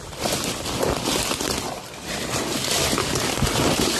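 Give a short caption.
Dry reeds and dead grass rustling and crackling without pause as they are pushed through and trampled.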